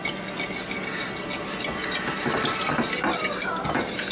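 Metal wire whisk clinking and scraping against a glass mixing bowl as it beats a thin liquid sauce. In the second half come several louder strikes that leave the glass ringing briefly.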